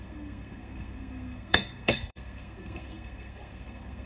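Two ringing clinks of kitchenware, about a third of a second apart, a little under two seconds in, over a low steady background hiss.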